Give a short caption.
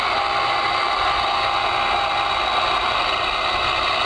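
Galaxy DX 959 CB radio receiving on channel 19: a steady hiss of band static through its speaker.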